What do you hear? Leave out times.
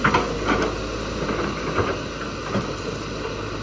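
SANY crawler excavator's diesel engine running steadily under load, with a steady hydraulic pump whine, while the bucket digs out stumps and roots. The bucket knocks and scrapes through soil and roots a few times.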